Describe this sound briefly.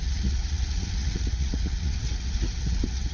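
Steady low rumble of a car driving at speed, road and wind noise mixed with a diesel-hauled coal train running alongside.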